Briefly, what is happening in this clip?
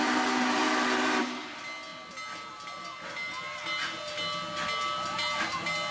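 Union Pacific 844's steam whistle sounding three long chord-like blasts for a road grade crossing, with a short gap between them.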